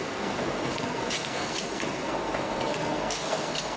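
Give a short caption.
Canned-powder filling and seaming line running: cans clinking and knocking along stainless conveyors and through the seamer's rotary star-wheel, with frequent irregular clicks over a steady machine hum.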